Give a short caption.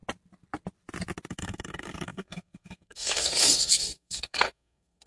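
Wooden spools and plastic sticks of a Tinkertoy-style construction set clicking and rattling as they are handled and rummaged through in a cardboard canister.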